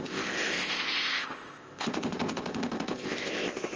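Belt-fed machine guns firing long, rapid automatic bursts, with a brief lull about one and a half seconds in before the firing resumes.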